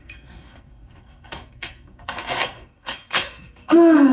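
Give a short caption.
Scattered light clicks and knocks of a metal garment rack's tubing and fittings being handled as the last caster is pushed into its hole.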